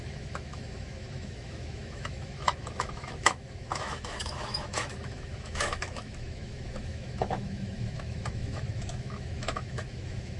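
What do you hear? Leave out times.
Cardboard toy box and clear plastic packaging insert being handled: scattered clicks, scrapes and crinkles.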